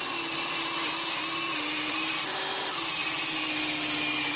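Corded electric drill running steadily under load, its adjustable hole cutter grinding a round hole through a wooden cabinet panel. The motor pitch sags slightly at moments as the cutter bites.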